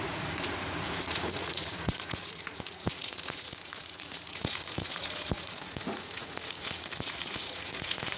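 Cashew nuts, raisins and sliced small onions sizzling as they fry in ghee in a nonstick kadai while being stirred with a spatula. From about one and a half seconds in there are sharp clicks at irregular intervals.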